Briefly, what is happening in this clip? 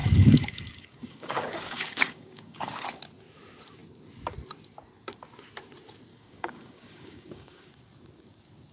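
A hand-held dip net swished back and forth through pond water.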